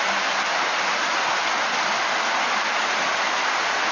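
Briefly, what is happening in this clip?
Steady, even rush of flowing stream water.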